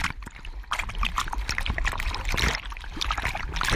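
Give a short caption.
Water splashing, sloshing and gurgling against a GoPro camera strapped to a swimming dog, with a constant low rumble and many sharp irregular splashes as the camera dips under the surface and comes back up.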